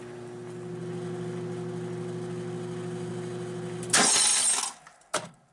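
Microwave oven running with a steady electrical hum while 7.62×39 rifle cartridges heat inside it. About three and a half seconds in, a cartridge cooks off with a loud crash lasting under a second: its casing punches through the oven door and the hum cuts out. A single sharp crack follows about a second later.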